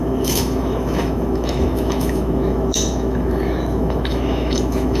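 Soft mouth sounds of a person eating finger food: quiet chewing and wet lip smacks, with a sharp click about three seconds in. A faint steady hum runs underneath.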